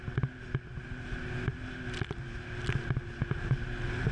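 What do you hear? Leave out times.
Sea-Doo jet ski engine running at a steady speed, heard through the camera's waterproof case, with frequent sharp knocks and slaps as the hull hits the chop.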